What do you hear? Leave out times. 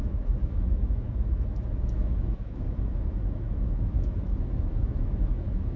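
Steady low rumble of road and engine noise inside a moving car's cabin.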